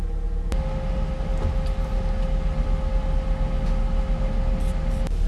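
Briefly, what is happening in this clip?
Hire motor cruiser's engine running steadily while the boat cruises, heard from aboard as a loud low drone with a steady hum over it. Its tone shifts abruptly a few times.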